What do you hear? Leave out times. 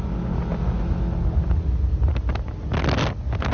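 Motorboat engine running steadily with a low drone, under wind buffeting the microphone.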